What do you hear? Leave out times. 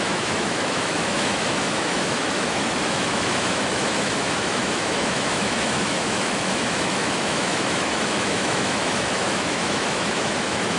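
Whitewater river rapids rushing, a loud, steady, even noise with no change throughout.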